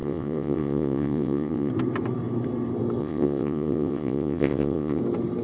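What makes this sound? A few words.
miniature locomotive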